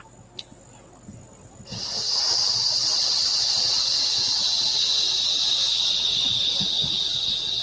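A long, steady 'sss' hiss breathed out through the teeth, starting abruptly about one and a half seconds in and held, its pitch sinking slightly: the qigong 'sss' breathing sound of the metal element.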